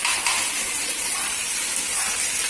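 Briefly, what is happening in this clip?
Fish steaks sizzling as they shallow-fry in oil on a flat iron tawa, a steady high hiss.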